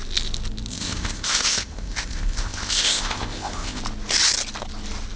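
The hook-and-loop strap of a Rhino Rescue windlass tourniquet is pulled tight around a forearm and pressed down, in four short bursts of fabric rasping.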